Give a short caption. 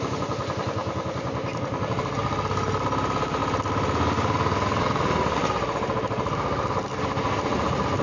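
Royal Enfield motorcycle engine running as the bike is ridden slowly, heard from on the bike; the engine noise grows louder and eases off a couple of times as the throttle is worked.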